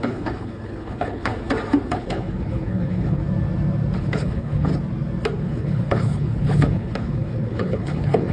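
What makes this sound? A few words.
bread tins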